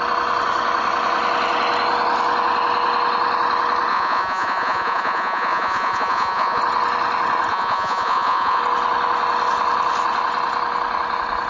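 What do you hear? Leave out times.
Radio-controlled model Peterbilt logging truck driving, its drive running steadily with a constant whine, with scattered clicks throughout.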